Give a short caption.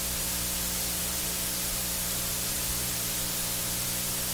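Steady hiss with a low electrical hum running under it: the noise floor of the audio chain, with no speech audible.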